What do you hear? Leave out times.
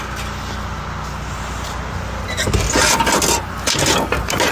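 Wood and metal junk knocking and clattering as it is handled on a wooden trailer deck.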